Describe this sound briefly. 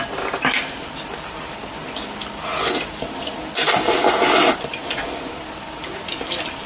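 Mukbang-style eating: a fork and wooden spoon clink and scrape against a glass bowl as noodles are gathered, with scattered small clicks.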